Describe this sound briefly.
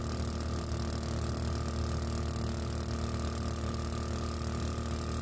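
Small 224 cc boat engine turning a 7-inch two-blade prop, running at a steady speed under way. The pitch holds even throughout, with no revving or throttle changes.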